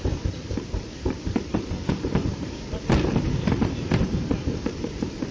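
Aerial firework shells bursting in a rapid, irregular string of bangs, the loudest about three seconds in.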